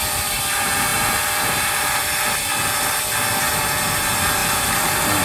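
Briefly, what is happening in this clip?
Parrot Bebop 2 quadcopter's propellers whining steadily in flight, with wind rumbling on the microphone.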